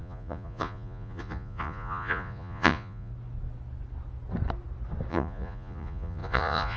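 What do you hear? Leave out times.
Scattered clicks, knocks and a brief rustle of objects and cloth being handled close to the microphone.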